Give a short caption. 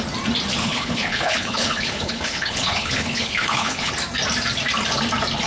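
Kitchen mixer tap running.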